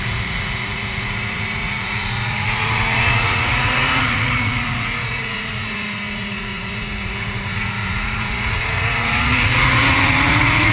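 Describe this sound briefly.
Honda CBR600 inline-four engine heard from an onboard camera through a circuit lap, its pitch falling as it slows and rising again as it accelerates several times, under heavy wind rush on the microphone.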